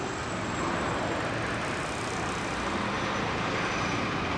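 Steady, even background din with no distinct events.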